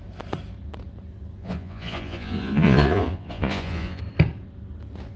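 Handling noise around an old wooden toolbox on a workbench: scattered sharp knocks and clicks, with a louder rough scrape or rub about two seconds in and a single sharp knock about four seconds in.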